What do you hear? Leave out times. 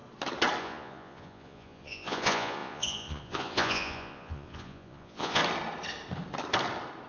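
A squash rally on a glass court.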